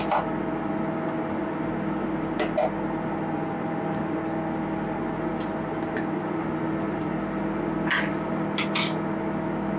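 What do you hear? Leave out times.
Microwave oven running with a steady hum, under scattered clinks and knocks of hands and a spoon working flour in a glass bowl.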